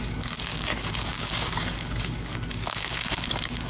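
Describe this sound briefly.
Foam-bead slime (floam) squeezed and kneaded by hand.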